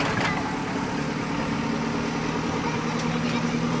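A JCB backhoe loader's diesel engine running steadily at a constant speed, coming in abruptly just after the start, with a few short knocks early on.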